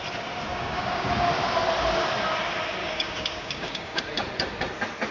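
Train passing on the railway line below. Its noise swells to a peak about one and a half seconds in with a faint whine, then gives way to an even run of clicks, about four a second, from the wheels.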